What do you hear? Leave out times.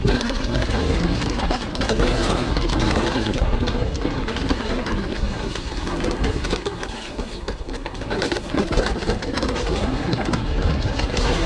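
Downhill mountain bike descending a dirt trail.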